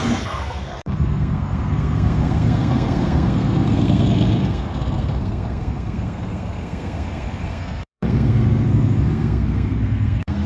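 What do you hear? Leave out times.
Pickup truck engines running hard under load while pulling a weight-transfer sled, in several short clips that cut off abruptly.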